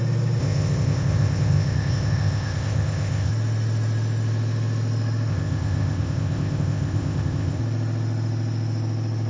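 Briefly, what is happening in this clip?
Roush-supercharged Ford 5.0 Coyote V8 idling with a steady drone.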